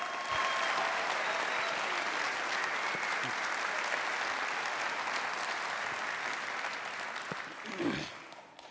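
Large audience applauding steadily for the speaker's entrance, dying away near the end.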